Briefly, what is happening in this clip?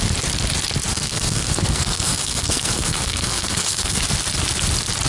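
Omelette frying in hot oil in a pan: a steady sizzle full of fast, tiny crackles.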